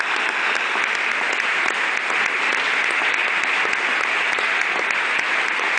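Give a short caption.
Audience applauding steadily after a performance: a dense, unbroken wash of many hands clapping.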